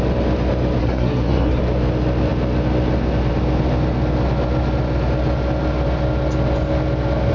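Light aircraft's piston engine and propeller droning steadily in flight, heard from inside the cockpit.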